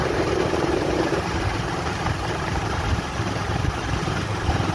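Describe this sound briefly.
A two-wheeler's engine running steadily while riding through a road tunnel.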